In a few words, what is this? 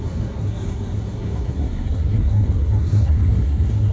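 vehicle interior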